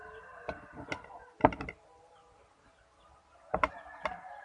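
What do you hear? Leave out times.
Ceramic bowls and a plate clinking and knocking on a tabletop as dishes are set down, with about seven sharp knocks.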